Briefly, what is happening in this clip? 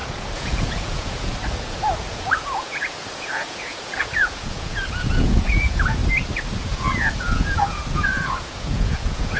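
Australian magpie singing a run of mimicked calls of local wildlife.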